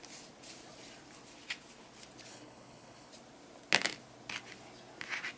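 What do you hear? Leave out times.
Hands handling a crocheted amigurumi piece and its yarn while sewing: faint rustling with a few short sharp clicks.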